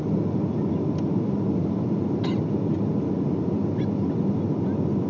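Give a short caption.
Steady engine and airflow noise inside the cabin of an Airbus A320-200 on final approach.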